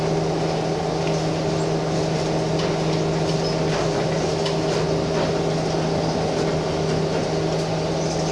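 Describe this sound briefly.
Gillig Phantom transit bus's diesel engine running at a steady pitch as the bus rolls along at low speed, heard from the driver's compartment.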